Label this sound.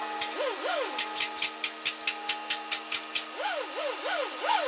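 gas torch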